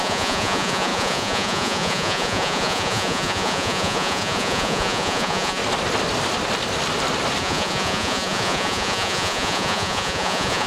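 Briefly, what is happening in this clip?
Shredded scrap metal moving on conveyor belts and tumbling off them in a steady, dense clatter.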